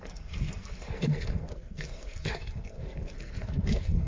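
Water lapping and splashing against a small skiff's hull, with wind rumble on the microphone and a few short knocks.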